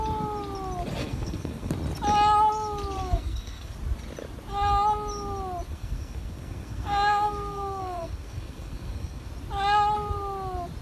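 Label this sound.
cat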